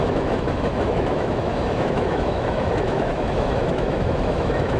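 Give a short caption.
Freight cars (tank cars and open-top hopper cars) rolling steadily past.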